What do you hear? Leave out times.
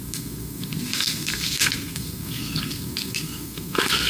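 Brown paper wrapped around a tortilla wrap crinkling and tearing as it is handled and peeled back, in several bursts.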